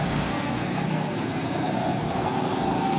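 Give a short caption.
Small petrol go-kart engines running as karts lap the track, a continuous drone whose pitch rises and falls.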